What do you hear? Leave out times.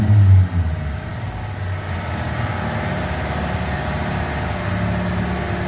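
Toyota Corolla AE111's four-cylinder engine on a chassis dyno power run.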